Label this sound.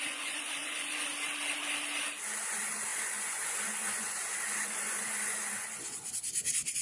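sanding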